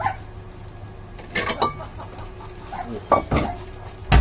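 Kitchen clatter of dishes and utensils being handled and set down on the counter: a handful of scattered clinks and knocks, with one sharp knock near the end the loudest.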